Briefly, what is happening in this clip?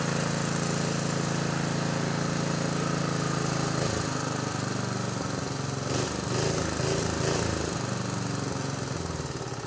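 Lawn mower's small petrol engine running steadily at high speed, holding its revs after a carburettor diaphragm repair.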